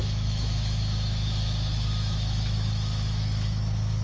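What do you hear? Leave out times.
A motor runs with a steady low hum.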